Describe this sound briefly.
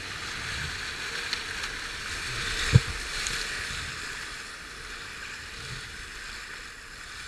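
Rushing whitewater and paddle splashes from a river kayak running a rapid.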